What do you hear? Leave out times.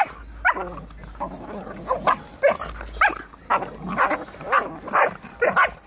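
A yellow Labrador puppy and a Rottweiler play-fighting.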